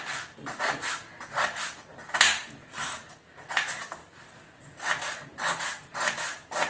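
Kitchen knife cutting a peeled potato into cubes on a plastic cutting board: short scraping knife strokes, about two a second, unevenly spaced.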